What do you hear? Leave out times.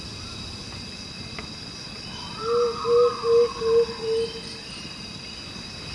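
Night forest ambience: a steady high insect chorus.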